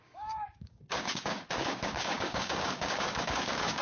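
Gunfire from a line of shooters firing rifles together, starting about a second in: many rapid, overlapping shots with no pause.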